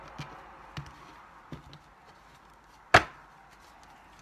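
Tarot cards being handled on a table: a few light taps, then one sharp, loud knock a little after three seconds in.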